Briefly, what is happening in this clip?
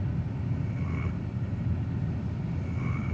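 Weimaraner snoring in its sleep.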